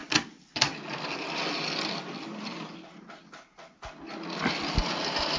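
Plastic Lego train wheels, the new all-plastic Lego axles and BlueBrixx wheels, rolling along plastic Lego track with a steady rolling rattle. The rattle comes in two stretches, with a short break about three and a half seconds in and a few light knocks as it starts again.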